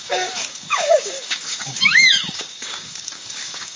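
Small Yorkshire terriers making short whines during play, then one high yelp about one and a half seconds in that rises and falls in pitch and is the loudest sound.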